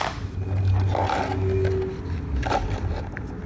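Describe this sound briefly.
Plastic slinky spring toys being handled and set down on a wooden floor: irregular clicks and clacks of the plastic coils, light rustling, and scattered sharp knocks.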